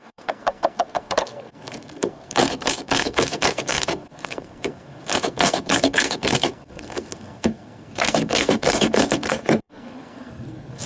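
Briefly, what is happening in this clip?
Slime and foam clay squeezed, pressed and pulled by hand, making sticky crackling, tearing and popping sounds.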